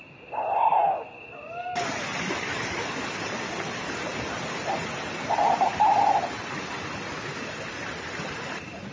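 Owl hooting: one hoot about a second in and another around the middle, with a short rising-and-falling call between them, over a steady high insect trill.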